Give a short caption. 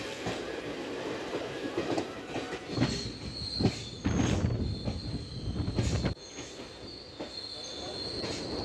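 Passenger train running on the rails: steady rolling noise with sharp wheel knocks over rail joints, and a thin high squeal from the wheels as it comes into a station.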